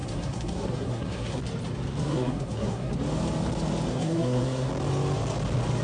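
Rover Vitesse rally car's V8 engine heard from inside the cabin, driven hard on a loose-surface stage, with the revs rising around the middle. Scattered sharp ticks of gravel hitting the car.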